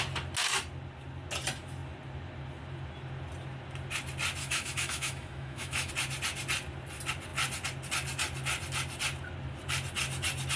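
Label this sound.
kitchen utensil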